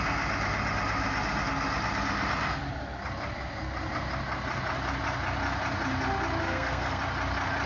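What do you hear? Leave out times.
Fire trucks' engines idling and running as brush units pull out of the station bays.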